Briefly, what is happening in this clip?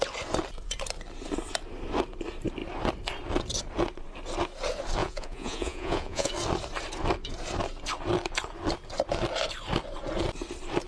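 Crushed ice crunching as it is chewed, mixed with a metal spoon scraping ice out of a stainless steel bowl: a dense, continuous run of crackles and clicks.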